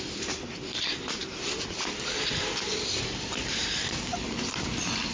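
Footsteps and scuffling on a concrete floor: a string of irregular light taps and scrapes, about one every half-second.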